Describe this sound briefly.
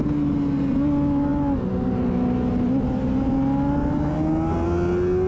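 Racing sport bike engine held at high revs, its pitch rising and falling with the throttle and dropping suddenly a few times as it changes gear.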